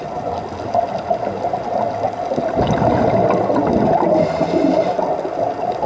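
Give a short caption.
Scuba regulator breathing heard underwater.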